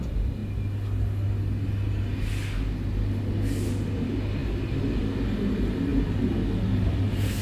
kautenbach, station, train arrival
At the station in the morning time. A deep grounding sound as the regional train arrives. Doors open, people exit, the whistle of the train guard, pneumatic air as the doors close and the train leaves the station.
Kautenbach, Bahnhof, Zugeinfahrt
Morgens am Bahnhof. Ein tiefes Geräusch bei der Ankunft des Regionalzuges. Türe öffnen sich, Menschen steigen aus, die Pfeife des Zugschaffners, ein Luftzug als die Türen schließen und der Zug verlässt die Station.
Kautenbach, gare, train qui entre en gare
Le matin, à la gare. Un bruit sourd lorsque le train régional entre en gare. Les portes s’ouvrent, les passagers descendent, le sifflet du contrôleur, le piston pneumatique de la porte qui se referme et le train qui sort de la gare.
Project - Klangraum Our - topographic field recordings, sound objects and social ambiences